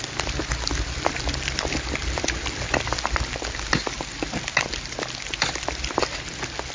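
A hand digging tool striking stony soil: three sharp knocks a little under a second apart about halfway through, among faint small clicks and rustles.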